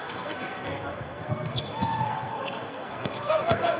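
A basketball being dribbled on a hardwood court, a scattering of short bounces, with faint voices in the arena.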